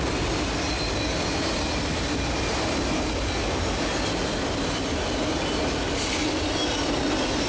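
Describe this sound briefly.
Freight train passing close by.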